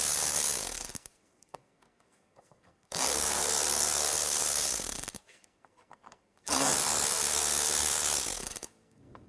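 Cordless electric ratchet with a T25 Torx bit spinning out the screws of a plastic underbody panel, in four runs of about two seconds each with short pauses between.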